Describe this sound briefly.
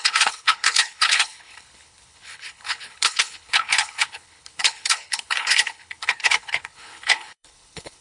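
Ratchet strap being cranked tight.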